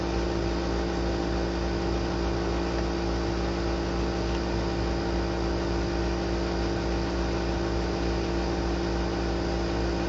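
Steady electrical hum with an even background hiss.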